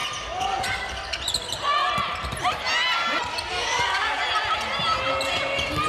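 Handball bouncing and striking the court floor during play, amid players' shouts and voices from the stands, echoing in a large sports hall.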